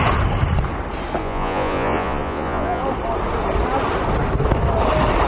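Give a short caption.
Wind buffeting the microphone over the rush and splash of water along the hull of a sailing yacht under way, swelling and easing by turns.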